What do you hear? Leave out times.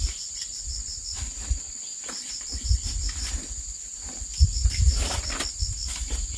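Insects chirping steadily.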